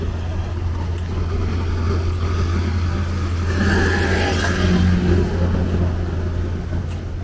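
Street traffic: a motor scooter's engine passes close by around the middle, over a steady low rumble of traffic.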